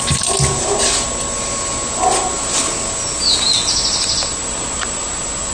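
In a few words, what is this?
knock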